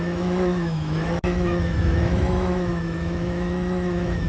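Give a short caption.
Diesel pickup truck engines in a run of short clips. First a steady engine drone.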